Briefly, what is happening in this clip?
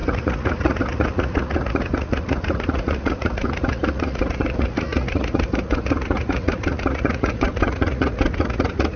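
Two-cylinder John Deere tractor engine working under load while pulling a plow, its exhaust a rapid, even string of pops: the unmistakable John Deere sound.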